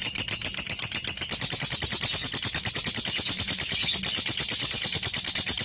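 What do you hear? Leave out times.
Lovebird ngekek.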